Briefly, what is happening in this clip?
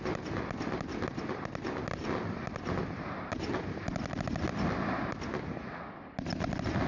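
Aerial fireworks going off in quick succession: a constant run of bangs and crackling.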